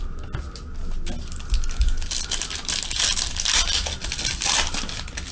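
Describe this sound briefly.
Foil-wrapped Panini Phoenix football card packs crinkling and crackling as they are handled and torn open, in irregular rustling bursts.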